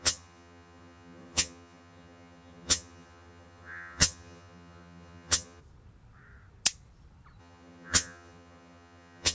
Anneville-Ambourville, France - Electric fence
In a pasture, electric fence has a problem and makes big electrical noises.